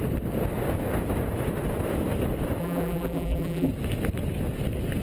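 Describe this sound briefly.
Steady wind rush and rumble on the microphone of a camera riding a mountain bike down a dirt road, with small rattles from the bumpy surface throughout.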